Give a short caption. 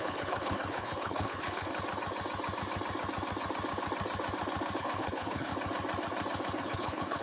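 Domestic sewing machine running steadily and stitching free-motion quilting, the needle going up and down in a fast, even rhythm.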